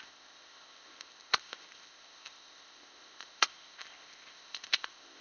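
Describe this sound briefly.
Flint point being pressure-flaked.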